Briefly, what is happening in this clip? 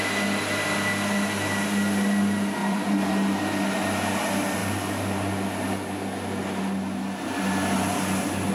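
Irish Rail 22000 class diesel multiple unit pulling away from a station platform, its diesel engines running under power with a steady low hum.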